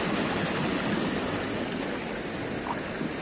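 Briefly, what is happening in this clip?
Small sea waves washing and splashing against shoreline rocks.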